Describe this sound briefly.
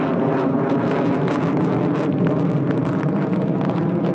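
Lockheed C-130 Hercules running its four Allison T56 turboprop engines, a loud propeller drone.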